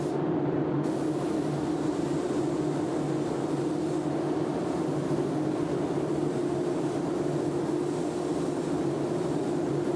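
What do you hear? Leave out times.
Gravity-feed paint spray gun hissing with compressed air each time the trigger is held.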